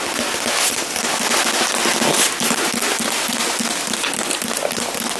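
Fingers handling and tapping a Japanese accent dictionary held close to the microphones: a dense run of quick crinkles and light taps on its cover.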